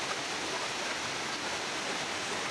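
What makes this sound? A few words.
stream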